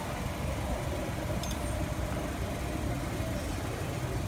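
Steady low rumble of street background noise, with a brief high click about one and a half seconds in.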